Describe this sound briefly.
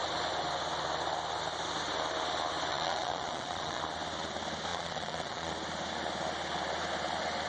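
UH-60 Black Hawk helicopter's rotors and twin turboshaft engines running steadily as it lifts off and climbs with a water bucket slung beneath it.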